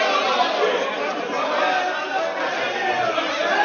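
A crowd of people, mostly men, talking at once: steady overlapping chatter with no single voice standing out.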